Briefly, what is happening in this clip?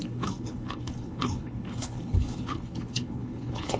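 A person chewing a tortilla chip dipped in nacho cheese.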